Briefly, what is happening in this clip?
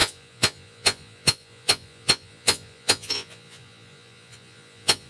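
Hand hammer forging leaf-spring steel on an anvil.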